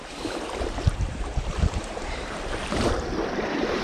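Small waves lapping and washing up a sandy lakeshore, with wind buffeting the microphone in gusts of low rumble about a second in.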